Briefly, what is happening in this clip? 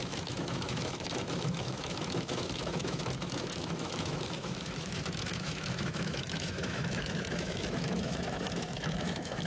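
Heavy rain mixed with hail pelting a car's roof and windshield: a dense, unbroken patter of impacts, heard from inside the car.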